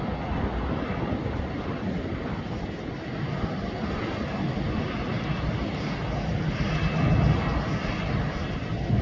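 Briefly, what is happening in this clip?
Boeing 787 with Rolls-Royce Trent 1000 turbofans running at taxi power as the jet taxis close by.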